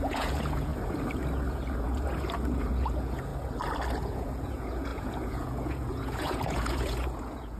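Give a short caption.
Water sloshing and splashing around a carp held in a landing net in shallow water, with several sharp splashes over a steady low rumble.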